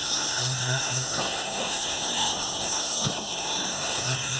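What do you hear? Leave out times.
ČSD class 498.1 'Albatros' steam locomotive standing at the platform, with a steady loud hiss of steam.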